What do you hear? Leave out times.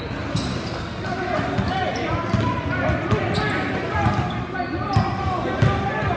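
Indoor basketball game sounds.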